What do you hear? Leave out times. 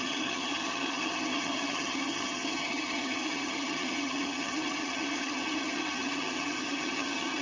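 SuperFlow flow bench running steadily, its motors drawing air through a cylinder head's intake port at about 27 inches of water test pressure, flowing about 212 CFM. A loud, even rush of air with steady tones held through it.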